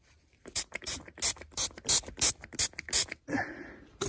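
Hand trigger spray bottle squirting soapy water in a rapid run of about ten short hissing pumps, about four a second, with a couple more near the end. The soapy water goes onto a threaded PVC cleanout plug under an air pressure test to check the joint for leaks.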